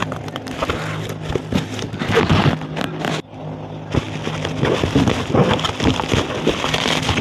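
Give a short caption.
Plastic bubble wrap crinkling and crackling as it is handled and prodded with a pen, with many sharp clicks.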